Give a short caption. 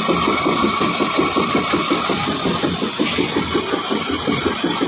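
Metal lathe running, a boring bar cutting inside the bore of a steel bevel pinion blank, with a steady, fast pulsing rhythm from the machine.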